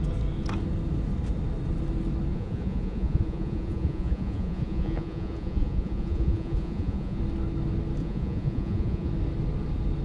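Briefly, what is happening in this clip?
Cabin noise inside an Airbus A320 on the ground: the steady low rumble of the idling jet engines and airframe.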